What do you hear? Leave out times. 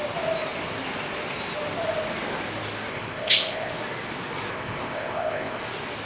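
Birds chirping.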